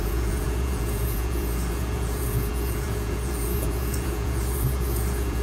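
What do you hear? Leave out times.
154CM steel knife blade being stroked across a very hard Pride Abrasives 10,000-grit water stone.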